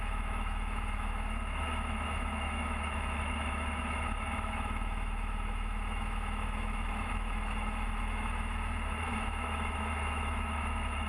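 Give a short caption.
Motorcycle engine running steadily while cruising at road speed, heard from a camera mounted on the bike behind its windshield.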